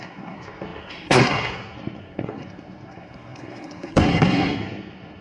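Sony Vinayaga Dual Huggy Muggy sky shot firework going off: two loud bangs about three seconds apart, each trailing off over about half a second, with a smaller crack right after the second.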